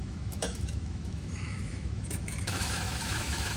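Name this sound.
power driver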